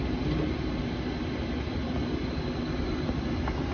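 Steady low background hum with a light hiss and no distinct events, the kind of constant room noise a fan or air conditioner makes.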